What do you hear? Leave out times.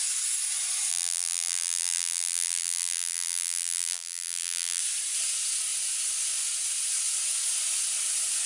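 Plasma cutter torch hissing steadily as its arc cuts through rusted body sheet steel.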